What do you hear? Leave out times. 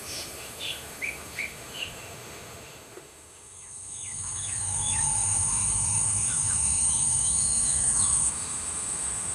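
Garden ambience: birds chirping in short notes over a steady high-pitched insect drone.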